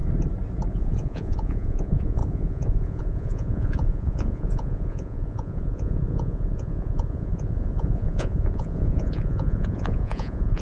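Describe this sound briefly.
Inside a car's cabin, low engine and road rumble as it drives slowly, with a fast, even ticking running alongside and a few scattered knocks.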